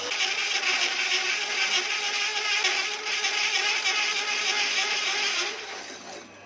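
Drill driving a large hole cutter through steel plate: a steady whine with a hiss of cutting above it, which stops about five and a half seconds in.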